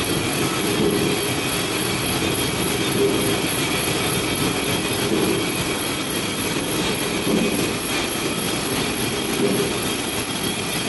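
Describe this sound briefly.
Wire nail making machine running: a loud, steady mechanical din with a continuous high-pitched whine and dull low knocks recurring through it.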